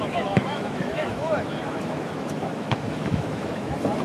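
Distant shouts and calls of players across an open soccer field, over a steady outdoor haze, with a sharp knock about half a second in and another about three seconds in.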